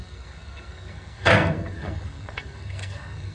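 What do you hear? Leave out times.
A few short clicks and knocks from a tape measure being handled on a loose steel floor-pan sheet.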